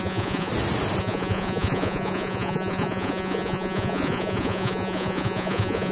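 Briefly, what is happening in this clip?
Mountain river water rushing steadily over a low cascade of rock ledges.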